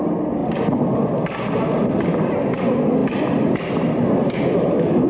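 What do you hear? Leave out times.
Sharp clacks, many in quick succession, as a long staff and a three-section staff strike each other in a sparring duel, over steady crowd noise in a large arena hall.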